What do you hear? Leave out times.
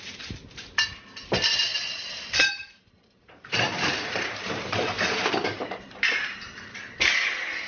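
Metal wire shelves and poles of a clothing rack clinking and rattling as they are lifted and shifted out of a cardboard box, with cardboard and plastic wrapping rustling, in several bursts with short pauses between them.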